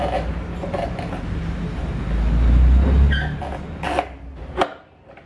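Sharp clicks of plastic scooter body panels being handled and worked loose over a low rumble, which swells in the middle and cuts off suddenly about five seconds in.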